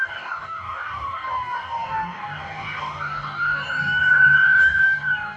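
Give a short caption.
Several police car and fire truck sirens sounding at once: fast yelping sirens overlap slower wails that rise and fall.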